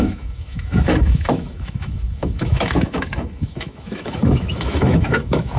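A series of knocks and clunks, with cables dragging, as a suitcase wire feeder and its leads are pulled out of a welding truck's steel tool compartment.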